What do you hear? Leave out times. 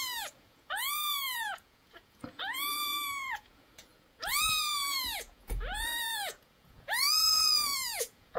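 Newborn kitten mewing over and over.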